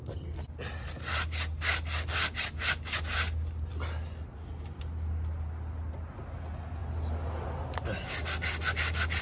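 Hardened expanding spray foam on a truck's rocker panel being cut back and sanded flush by hand, in quick rhythmic rubbing strokes of about five a second. The strokes thin out in the middle and pick up again near the end.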